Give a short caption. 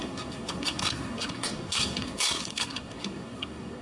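Small metal parts being handled: a screw and thin aluminium baffle pieces clicking and tapping against each other, irregularly.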